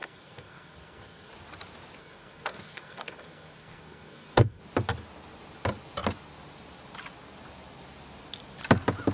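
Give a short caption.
Scattered sharp knocks and clicks of fishing gear and a plastic kayak hull being handled while an angler works a fish snagged in weeds, over a faint steady background.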